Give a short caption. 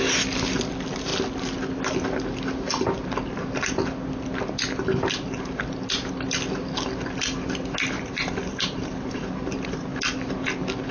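Close-miked chewing of crispy fried chicken.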